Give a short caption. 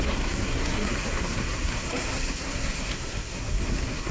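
Mountain bike rolling fast down a dirt singletrack: a dense crackle of tyres over dirt and pine litter, dotted with sharp clicks and rattles from the bike, over a low wind rumble on the camera microphone.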